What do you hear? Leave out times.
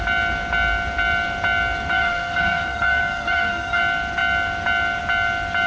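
Japanese level-crossing warning bell ringing its steady, rapid kan-kan.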